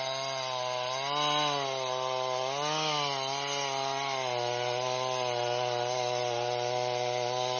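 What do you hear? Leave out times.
Two-stroke chainsaw held at full throttle, ripping a log lengthwise in a homemade chainsaw mill.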